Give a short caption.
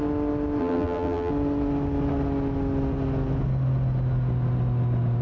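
A 2019 Yamaha MT-09's three-cylinder engine running through an Akrapovic carbon full-system exhaust with no dB killer, under way.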